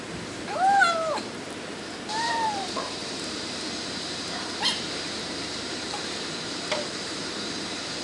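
Kitten meowing twice: two short high meows that rise and fall in pitch, about a second and a half apart. A couple of faint clicks follow later.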